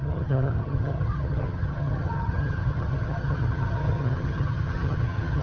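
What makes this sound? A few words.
police siren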